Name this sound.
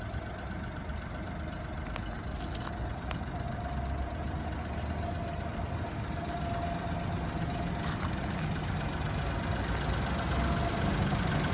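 truck engine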